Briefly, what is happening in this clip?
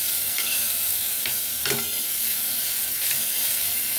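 Sliced onions sizzling in a little hot oil in a pot as they are sautéed to caramelize, with a metal spoon scraping and tapping against the pot as they are stirred.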